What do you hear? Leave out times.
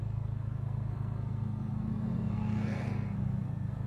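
Motorcycle engine running at a steady low hum while riding.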